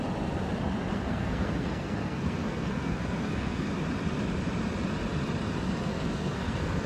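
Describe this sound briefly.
Steady rush of flowing river water, with a few faint clicks scattered through it.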